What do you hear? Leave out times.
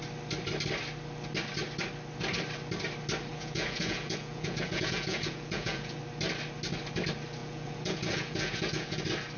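Loose popcorn kernels popping in a paper-plate-covered bowl inside a running 1100-watt microwave oven, over the oven's steady hum.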